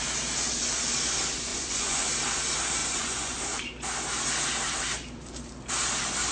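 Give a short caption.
Aerosol can of pink temporary hair-colour spray hissing onto hair in four long bursts, with short breaks between them.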